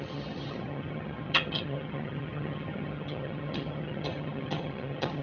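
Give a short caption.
Steady mechanical hum and rumble of site machinery.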